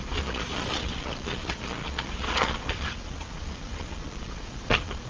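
Soft rustling and handling noises as a paint-by-number canvas is folded back up, with two sharp clicks near the end.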